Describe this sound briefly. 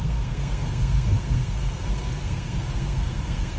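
Road and engine noise heard inside a moving car's cabin.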